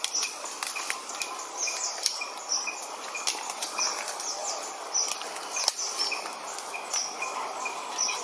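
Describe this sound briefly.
Rainforest birds chirping: many short, high chirps repeating throughout over a steady background of forest noise.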